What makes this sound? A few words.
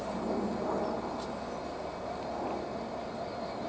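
train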